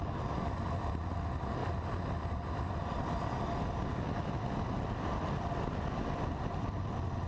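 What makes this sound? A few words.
wind noise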